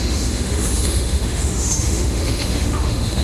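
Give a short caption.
Outdoor ambience on a handheld phone microphone: a steady low rumble of wind and traffic, with faint high chirps of birds.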